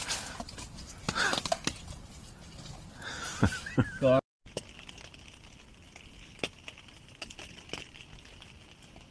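Rustling and handling noise with a few sharp knocks, then after an abrupt cut about halfway in, the faint steady hiss and occasional small crackles of a wood fire burning in a small tent stove.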